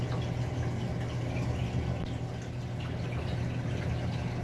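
Aquarium sponge filters bubbling: small drips and pops of water over a steady low hum. One sharp click comes about two seconds in.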